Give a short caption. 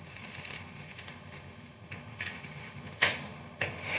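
Adhesive tape runner drawn in strokes along the back of a cardstock mat, giving light rasping runs and small clicks.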